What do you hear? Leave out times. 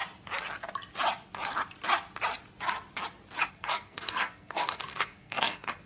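Blended carrot pulp poured into a stainless steel mesh strainer.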